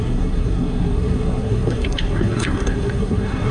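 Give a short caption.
Soft mouth sounds of tasting soda from a plastic bottle.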